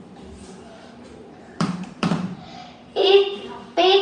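Homemade drum made from a milk can, struck twice with stick beaters: two knocks under half a second apart about two seconds in. A child's voice follows near the end.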